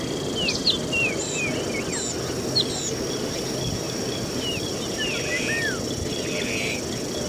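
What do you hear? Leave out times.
Jungle ambience: many short chirps and whistles over a steady high insect-like buzz and a constant background noise bed.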